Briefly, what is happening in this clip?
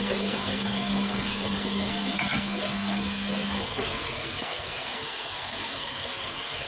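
Thin strips of beef frying in oil in a large pan: a steady hiss and sizzle, with a few sharp taps of a wooden spatula against the pan. The meat is still giving off its water, so it hisses and steams rather than frying dry.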